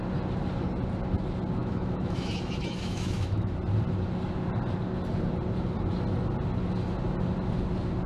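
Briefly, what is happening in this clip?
Chevrolet S10 pickup on the move: its engine running steadily under road and tyre noise, with a constant low hum.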